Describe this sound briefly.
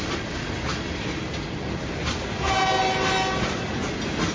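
Freight cars rolling past at close range over a grade crossing: a steady rumble with wheel clatter and clicks over the rail joints.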